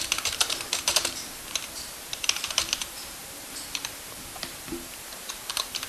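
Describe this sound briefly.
Typing on a computer keyboard: runs of quick keystrokes broken by short pauses, over a steady faint background hiss.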